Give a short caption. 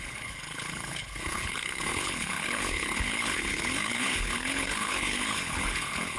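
Dirt bike engine heard from a camera on the bike, revving up and down through the gears as it races across a grass track.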